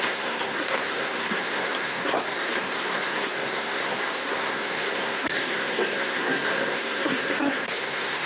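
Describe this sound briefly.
Pencil and metal square at work on pine boards.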